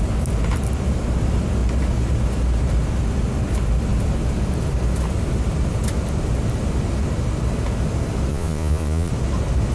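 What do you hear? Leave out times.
Steady low rumble of an airliner's engines and airflow heard inside the passenger cabin as the plane descends to land.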